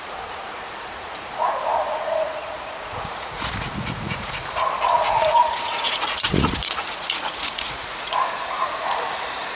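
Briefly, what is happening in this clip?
Dogs playing on a dirt mound.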